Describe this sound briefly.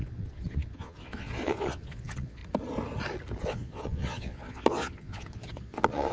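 Metal ladle stirring a thick milky mixture in an aluminium pot, scraping and clinking against the sides and bottom, with repeated sharp clicks.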